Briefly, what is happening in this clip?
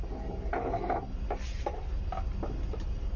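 Steel wire rope strands and metal tools clicking and knocking as a thimble eye splice is worked by hand.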